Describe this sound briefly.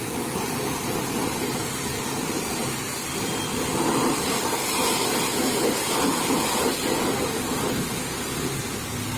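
Pressure washer running, its high-pressure water jet hissing steadily against a mud-caked tractor's wheels and body.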